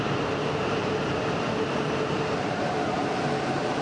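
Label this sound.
train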